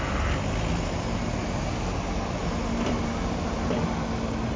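Diesel pulling-tractor engine running steadily after its pull, a dense low drone with no revving. A steady tone joins about two seconds in, and there is one sharp knock about three and a half seconds in.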